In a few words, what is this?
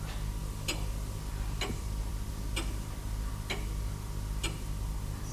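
clock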